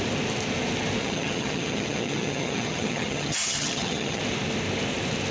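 Express train coaches rolling slowly into the platform with a steady rumble, and a short sharp hiss of air brakes about three and a half seconds in.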